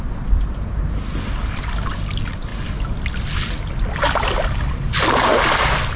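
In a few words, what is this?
cast net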